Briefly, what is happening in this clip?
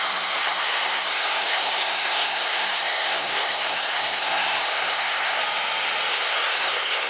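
Homemade jet engine running with a loud rushing whine whose pitch sinks slowly.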